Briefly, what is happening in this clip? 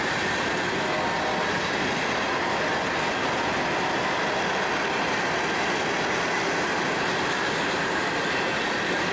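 Coal hopper cars of a freight train rolling past: a steady rumble and clatter of steel wheels on the rails, with a faint high squeal.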